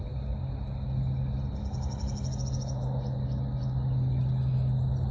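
An insect trilling in a fast, high pulsed burst for about a second, about two seconds in, followed by scattered short chirps, over a steady low hum.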